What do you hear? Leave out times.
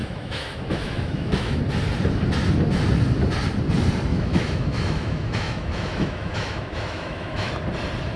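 A train of a steam locomotive, a DE10 diesel locomotive and passenger coaches passing slowly.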